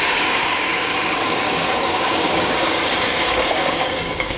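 Red wine hitting a hot stainless steel pot of frying onions and carrots, sizzling with a loud, steady hiss as it deglazes the pan. The hiss eases slightly near the end.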